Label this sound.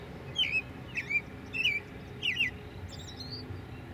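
animal call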